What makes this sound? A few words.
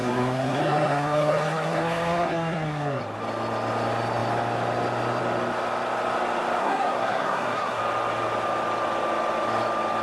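car engine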